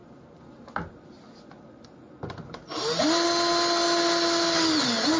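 Power drill drilling through the plastic rear fender of a dirt bike. A few light clicks and a knock come first; then, about two and a half seconds in, the drill spins up to a loud, steady whine that sags in pitch just before it stops.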